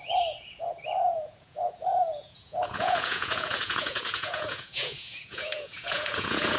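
Spotted doves cooing, a run of short rising-and-falling coo notes about two a second. From about two and a half seconds in, a rustling flutter of wings joins it as a dove flaps on dead oil-palm fronds, stuck on the birdlime spread on them.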